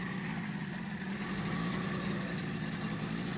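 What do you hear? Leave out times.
1977 Evinrude 9.9 hp two-cylinder two-stroke outboard motor running in a barrel of water.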